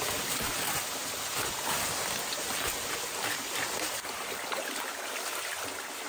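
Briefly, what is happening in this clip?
Water trickling and flowing in a shallow muddy pool, with sharp splashes and knocks as hands scoop out sand and stones clogging the intake of a mountain water pipe.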